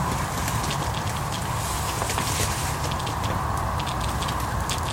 Joneliskes, Lithuania, in the tipi tent
first part: listening inside the tipi, second part - listening vibrations with contact mics
23 September 2018